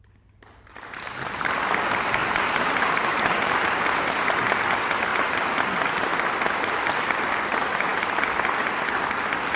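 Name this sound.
audience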